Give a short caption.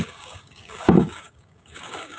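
Scattered short rustling and crackling noises.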